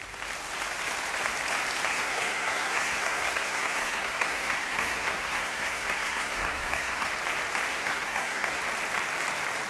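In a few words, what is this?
applause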